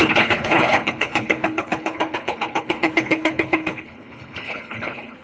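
Hydraulic breaker on a Volvo excavator hammering rock: a fast, even run of ringing metal blows, about eight a second, for almost four seconds. It stops suddenly, with a brief second burst near the end.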